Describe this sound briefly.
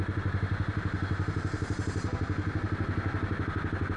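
Motorcycle engine running under way.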